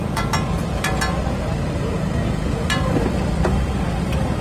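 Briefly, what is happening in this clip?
Metal spatula striking a large steel tawa griddle: about ten sharp, ringing clinks in small clusters over a steady low rumble of a busy street-food stall.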